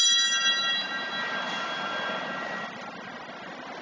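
An altar bell struck once, its several clear high tones ringing on and dying away over about three seconds in a reverberant church. This is the bell rung at the epiclesis, as the priest calls down the Spirit on the bread and wine.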